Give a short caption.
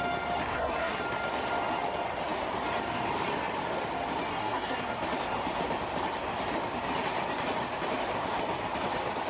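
High-speed express train of passenger coaches passing close by.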